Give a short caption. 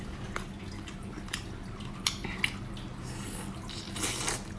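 Close-up wet eating sounds of a person biting and sucking meat off braised chicken wings.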